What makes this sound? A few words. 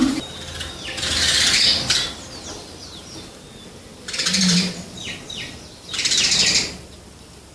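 sparrow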